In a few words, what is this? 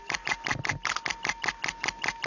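airsoft gun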